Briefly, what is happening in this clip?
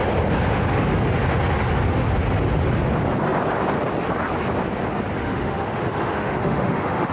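Boeing 757 jet engines at takeoff power.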